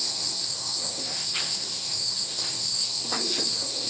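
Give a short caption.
A board being wiped clean by hand: faint rubbing with a few soft strokes, over a steady high-pitched hiss.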